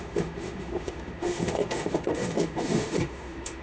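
Scissors slitting the packing tape on a cardboard shipping box: a run of scraping, crackling strokes with a few sharp clicks.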